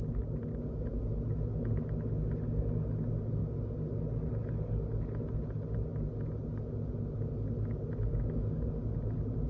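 Steady low rumble of a car driving, engine and road noise heard from inside the cabin, with faint light ticks scattered through it.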